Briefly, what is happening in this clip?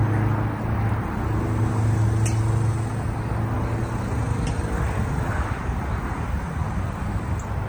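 An engine running steadily with a low hum that swells and eases a little, with a few light clicks over it.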